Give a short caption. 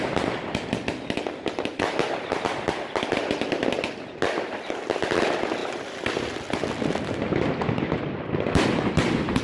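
Svea Fireworks Ragnarök, an 86-shot consumer fireworks cake with 18–45 mm tubes, firing a rapid run of shots, with tubes launching and shells bursting overhead in a dense stream. In the later part the shots come as more distinct, separate bangs.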